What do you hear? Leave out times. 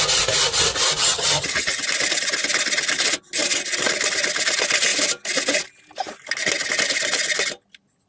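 Surform rasp filing the edge of a 1 mm aluminium sheet in quick repeated strokes, a continuous rasping hiss, to bring the edge square.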